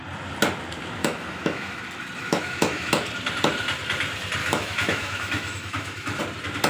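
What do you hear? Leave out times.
Butcher's cleaver chopping a rooster into pieces on a wooden stump block.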